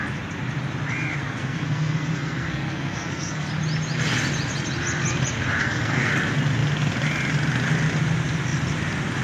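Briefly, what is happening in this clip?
Birds calling outdoors.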